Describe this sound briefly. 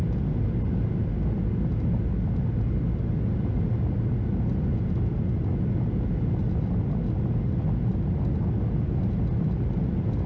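Boeing 737-800 cabin noise on final approach with flaps extended: the CFM56-7B engines and rushing airflow make a loud, steady rumble, with a faint steady hum above it.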